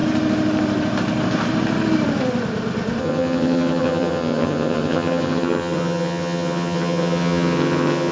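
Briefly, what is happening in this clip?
The engine of a wheeled amphibious boat running as it drives itself on land. After a quieter opening, the engine note wavers up and down.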